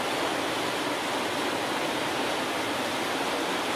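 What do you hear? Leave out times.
Steady, even rushing hiss like white noise or running water, unchanging throughout, with a few faint high ticks.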